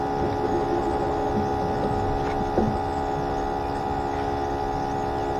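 Steady whine of a bait tank's pump, a constant hum made of several unchanging tones, with one small knock about two and a half seconds in.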